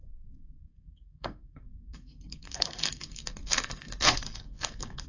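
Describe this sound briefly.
Foil trading-card pack wrappers being torn open and crinkled by hand.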